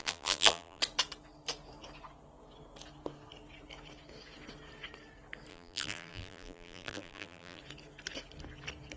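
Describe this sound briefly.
Close-miked eating of mie ayam (Indonesian chicken noodles).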